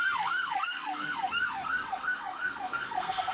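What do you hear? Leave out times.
UK police van siren cycling through its tones: a brief fast warble, a slow rising and falling wail.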